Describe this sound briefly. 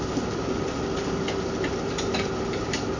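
Insulation blowing machine running steadily, driving cellulose through a hose into a house wall, with a few short knocks.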